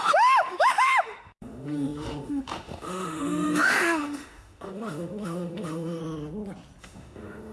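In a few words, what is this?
dog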